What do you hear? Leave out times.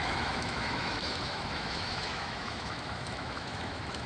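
Steady moderate rain falling, heard as an even hiss.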